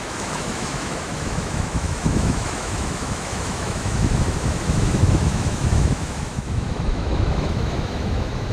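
Ocean surf washing on a beach, with wind buffeting the microphone in gusts that grow stronger from about one and a half seconds in.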